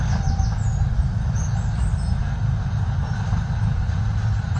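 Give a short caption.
Narrow-gauge Bord na Móna peat train hauling loaded peat wagons, a steady low rumble along the bog railway.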